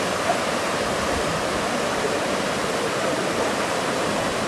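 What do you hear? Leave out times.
Waterfall spilling over volcanic rock into a pool: a steady rush of falling water.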